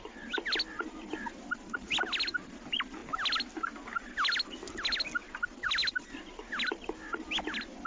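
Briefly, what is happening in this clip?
Common quail calls, presented as the female's call: quick, sharp, short notes repeated over and over, many in clusters of two or three, over a steady hiss.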